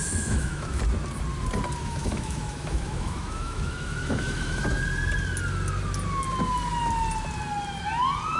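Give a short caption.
Emergency vehicle siren wailing.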